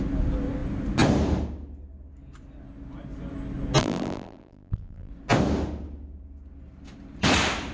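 Five handgun shots fired at uneven intervals, the last two close together. Each has a short reverberant tail inside the indoor range.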